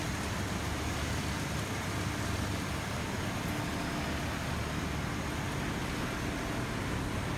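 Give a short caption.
Textile waste recycling line running: openers, cleaners and carding rolls working together in a loud, steady machine din with a low hum underneath.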